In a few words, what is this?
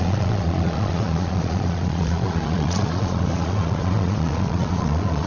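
motor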